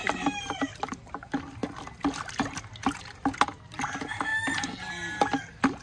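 Liquid fertilizer sloshing in a plastic bucket as a stick stirs it, with many small knocks and clicks of the stick against the bucket. A rooster crows in the background, a long call starting about three and a half seconds in.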